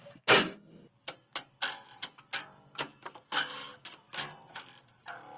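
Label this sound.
didgeridoo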